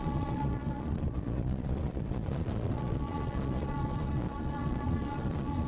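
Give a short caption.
A MEMU train's horn sounds in repeated long blasts at one steady pitch.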